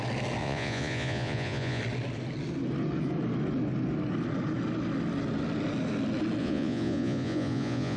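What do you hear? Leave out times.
Vintage unlimited hydroplanes' Allison V-12 aircraft engines running at racing speed, a steady deep drone.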